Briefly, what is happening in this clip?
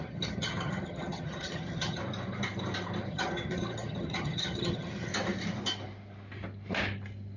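LG F1409TDS6 front-loading washing machine running a cotton programme.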